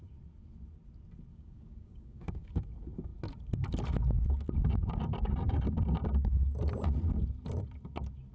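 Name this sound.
water splashing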